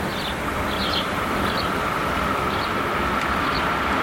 Stumsdorf railroad crossing - passing trains
Railroad, crossing, passing trains, Stumsdorf, shrinking village, post-industrial
Zörbig, Germany